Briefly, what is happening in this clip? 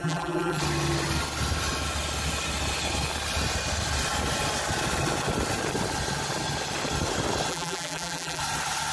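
Diesel engines of a Komatsu D20P crawler dozer and a dump truck stuck in soft ground, running under load as the dozer pushes the truck out, with a few sharp knocks.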